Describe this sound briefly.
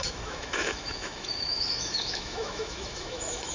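A few sharp clinks and knocks of a ladle against a cooking pot as soup is stirred, over small birds chirping with short high whistles.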